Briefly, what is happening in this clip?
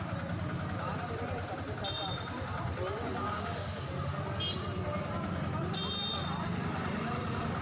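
Busy roadside ambience: background chatter of a crowd and vehicles passing, with several short high-pitched horn toots.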